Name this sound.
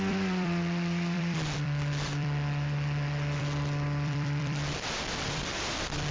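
RC paramotor motor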